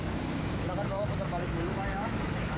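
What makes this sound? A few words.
car engine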